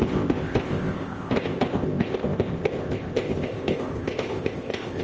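School band's bass and snare drums beating a march, a quick run of sharp drum strokes several a second.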